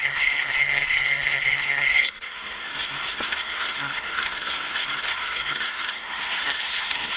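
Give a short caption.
Model British Rail diesel locomotive's DCC sound decoder playing a diesel engine running, over the rattle of the model train rolling along the track.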